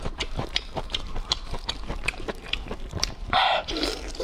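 Close-miked chewing and biting of braised intestines: a quick run of wet smacking mouth clicks, with one longer, louder wet noise about three and a half seconds in.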